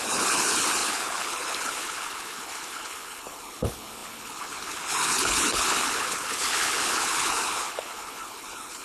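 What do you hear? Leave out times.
Sea waves washing onto a pebble beach, surging and drawing back in slow swells.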